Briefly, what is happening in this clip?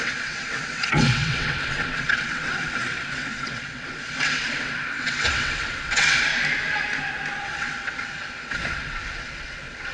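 Ice hockey play picked up by a camera on the goal net: skates scraping the ice and scattered stick and puck clacks.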